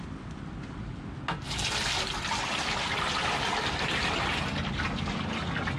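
A sharp knock about a second in, then liquid running steadily.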